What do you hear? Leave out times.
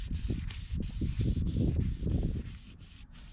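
Wet sanding of fibreglass boat gel coat by hand with a 400-grit sandpaper block: quick, scratchy back-and-forth rubbing strokes.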